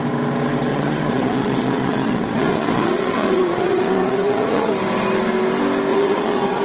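Drag-racing police cars' engines at full throttle as they launch down the strip; the engine note climbs and then drops at a gear change about five seconds in.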